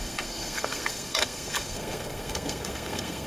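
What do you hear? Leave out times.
A few sharp clicks and light knocks from parts being fitted back onto a generator engine's air-cleaner housing.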